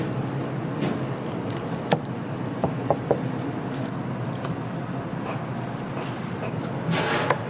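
Kitchen work sounds: a steady background hiss with scattered sharp clicks and light knocks of utensils, and a short louder rush of noise about seven seconds in.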